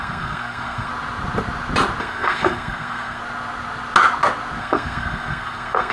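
Handling knocks as a kydex sheet and a tape-wrapped pistol are moved and set down on a wooden workbench: about six sharp clacks, the loudest a little past the middle, over a steady hum.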